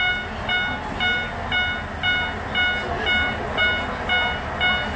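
Railway level-crossing warning bell clanging evenly about twice a second, over the low running of a Tenryu Hamanako Railroad TH2100-series diesel railcar pulling into the platform.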